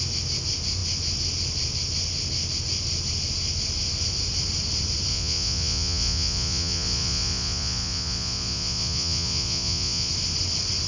Field recording of cicadas in a summer afternoon.